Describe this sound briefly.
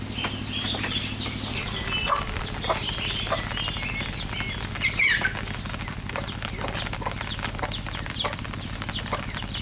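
Chickens clucking and calling.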